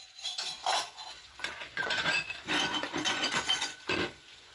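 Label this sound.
dishes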